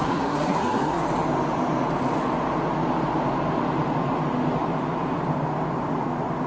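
Car engine and tyre road noise heard from inside the cabin while driving at a steady speed: a constant low rumble with a faint steady hum.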